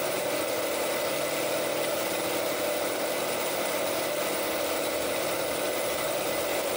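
Old 16mm film projector running: a steady mechanical whir.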